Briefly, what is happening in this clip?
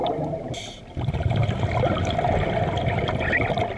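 Scuba diver breathing through a regulator underwater, in slow cycles.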